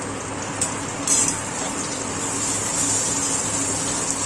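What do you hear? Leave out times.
Brinjal slices sizzling as they shallow-fry in oil in a metal kadai.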